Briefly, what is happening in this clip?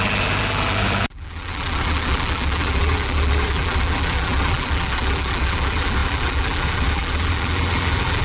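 Renault 110-14 tractor's diesel engine running steadily under load while pulling a plough through a field.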